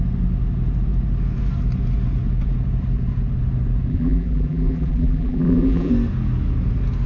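Engine of an off-road vehicle running steadily as it drives slowly over desert sand, heard from inside the cabin, with a short rev about two-thirds of the way through.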